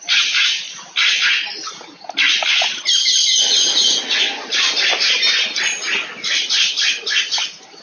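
Monkey calls: a run of harsh squawks repeated in quick succession, stopping about seven and a half seconds in.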